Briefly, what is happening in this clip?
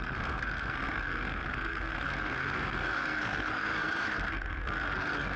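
Open-wheel dirt-track race car's engine running hard at race pace, heard through the in-car camera.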